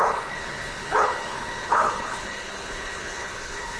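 A dog barking three times in quick succession, about a second apart, in the first half, over a faint steady background tone.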